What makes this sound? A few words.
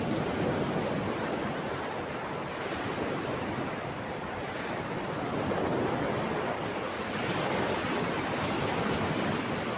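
sea waves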